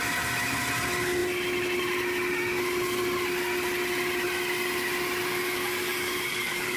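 Bandsaw running steadily under heavy load as its blade cuts slowly through a very thick glued-up block of hardwood, a steady whine over the cutting noise with a lower tone coming in about a second in. The block is close to the saw's maximum cutting height, so the saw is pushed to its limit.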